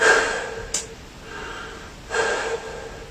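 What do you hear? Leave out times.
A man breathing hard to catch his breath after a set of press-ups.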